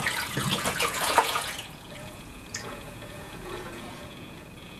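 Water sloshing and splashing in a wooden bowl as a hand works in it, loudest for the first couple of seconds, then dying down to quieter drips and trickles.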